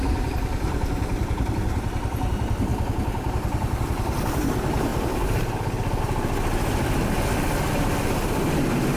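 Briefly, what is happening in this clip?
Motorcycle engine running at low speed inside a brick-arched tunnel, its note steady.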